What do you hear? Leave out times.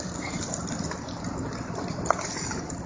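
Scallop boat's engine running steadily as the hull breaks through sheet ice, with ice crunching and scraping along the hull and water rushing past.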